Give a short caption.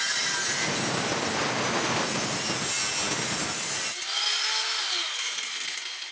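Electric angle grinder with a cut-off disc starting up.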